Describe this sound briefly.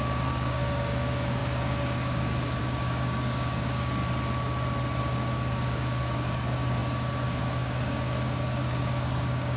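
Massey Ferguson 385's four-cylinder tractor engine running steadily under load, driving a wheat straw chopper through its PTO shaft. A constant low drone with a steady whine over it.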